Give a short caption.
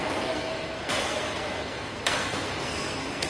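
Badminton rallies in an echoing sports hall: sharp cracks of rackets striking the shuttlecock, close and from neighbouring courts, with short high squeaks of shoes on the court. Players' voices run underneath.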